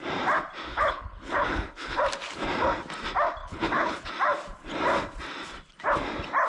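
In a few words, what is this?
dog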